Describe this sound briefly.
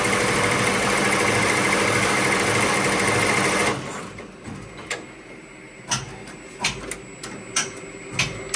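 ZSK multi-head commercial embroidery machine stitching at speed, a steady fast rattle of the needles.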